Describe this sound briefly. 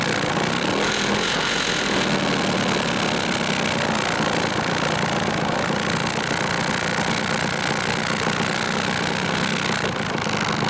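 Several two-stroke motorcycles riding slowly as a group, their engines running and revving up and down, with repeated bursts of hiss over the engine sound.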